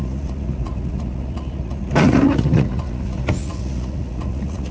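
Duramax V8 turbodiesel pickup engine idling steadily, heard from inside the cab. A short, louder burst of sound comes about two seconds in.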